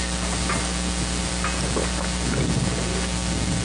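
Steady low electrical hum of the room with a few faint, light clicks and knocks from objects being handled at the altar.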